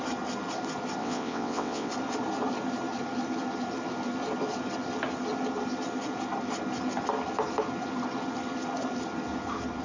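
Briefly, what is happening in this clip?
A wire-bristle suede brush scrubbed quickly back and forth over a suede boot to raise the nap.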